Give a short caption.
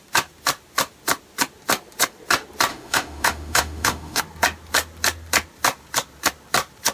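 A tarot deck being shuffled in the hands.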